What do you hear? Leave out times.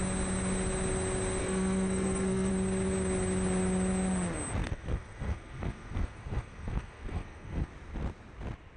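RC airplane's motor running with a steady whine.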